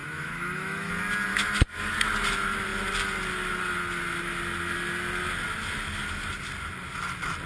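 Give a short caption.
Snowmobile engine running at speed, its pitch sagging and climbing with the throttle.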